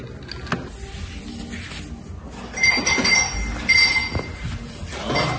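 Ice clinking in a drinking glass: a few light clinks and short glassy ringing tones, mostly between about three and four seconds in.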